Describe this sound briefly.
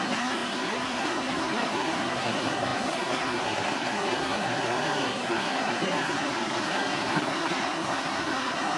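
A steady mechanical hum and whir, like running ventilation machinery, with several held tones. It is broken only by a few faint clicks.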